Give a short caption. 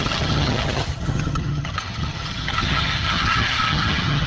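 Wind buffeting the microphone of a camera worn by a skier in motion, mixed with the hiss and scrape of skis running over snow.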